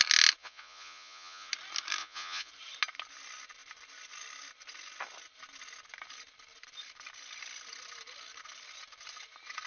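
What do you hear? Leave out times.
Sandpaper rubbed by hand over a copper box's metal surface: an uneven scratchy scrubbing with many sharp clicks and knocks of metal.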